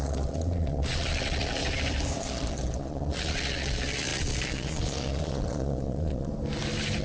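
Wind buffeting the microphone with a steady low hum underneath, while a baitcasting reel is cranked in spells with short pauses between them, as the lure is worked slowly along the bottom.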